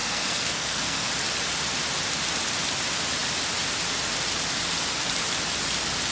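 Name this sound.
rain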